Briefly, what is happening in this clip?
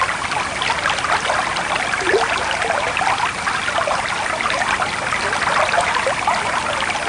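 Shallow river water babbling over stones: a steady rush made of many small trickles and splashes.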